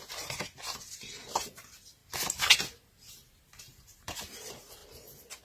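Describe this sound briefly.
Sheets of patterned paper and card stock being shuffled, picked up and laid down by hand: irregular short rustles and light taps.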